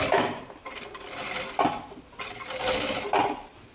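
Sewing machine stitching a seam in short runs, starting and stopping about four times.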